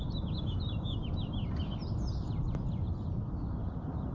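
Small birds chirping outdoors: a quick run of repeated short high notes in the first two seconds, then a few scattered calls. Under them runs a steady low rumble, which is the loudest thing here.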